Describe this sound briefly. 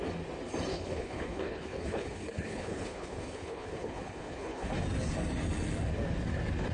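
Diesel train heard from inside its passenger saloon while running along the line: a steady low rumble with clicks from the wheels over rail joints.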